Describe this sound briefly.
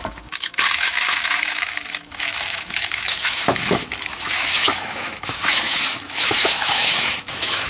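Hands scrubbing a snakehead fish with salt in an aluminium bowl.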